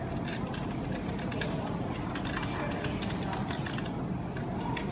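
Office background noise: a steady hum with scattered light clicks.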